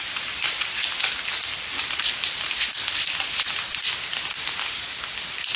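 Newborn puppies suckling at their mother's teats: faint, irregular wet smacking and clicking, about two a second.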